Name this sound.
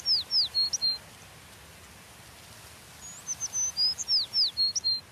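bird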